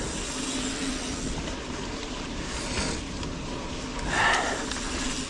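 Mountain bike rolling down a dirt forest trail: tyre noise on the ground and wind rushing over the camera microphone, with a faint steady hum. A brief louder rush of noise comes about four and a half seconds in.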